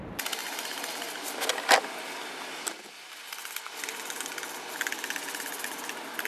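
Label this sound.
spray bottle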